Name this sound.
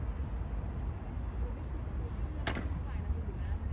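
footsteps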